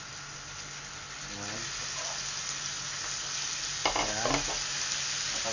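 Raw chicken pieces dropped into hot oil and browned onions in a wok over a gas burner, sizzling as they fry. The sizzle grows louder from about one and a half seconds in as more chicken goes into the pan.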